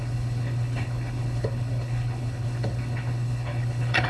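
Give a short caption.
Small clicks from handling tools at a fly-tying vise: a few faint ticks.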